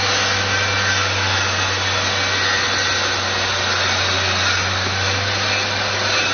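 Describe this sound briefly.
Handheld circular saw running steadily as it cuts through wooden roof slats, a steady high whine over the noise of the blade in the wood.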